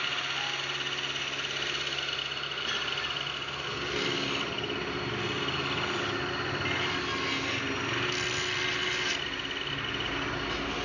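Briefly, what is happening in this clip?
Steady metal-workshop noise: a power tool running with a high whine, over low machine hum, with a few sharp clicks.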